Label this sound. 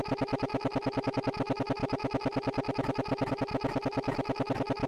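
audio stutter effect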